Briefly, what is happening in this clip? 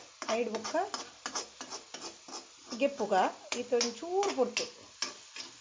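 A spatula stirs and scrapes diced potatoes in masala around a hot pan. The food sizzles, the spatula clicks repeatedly against the pan, and the scraping makes squeaks that waver up and down in pitch.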